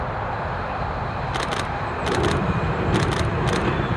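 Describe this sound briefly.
Tram running past on its rails with a steady rumble.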